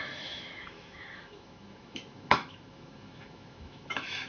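Metal spoon and fork working on a ceramic plate: one sharp clink about two and a half seconds in, the loudest sound, with a lighter tick just before it and soft scraping around it.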